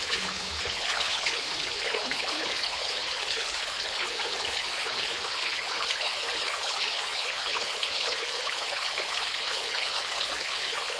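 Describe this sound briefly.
Water running steadily, an even continuous rush like a stream or a pipe pouring.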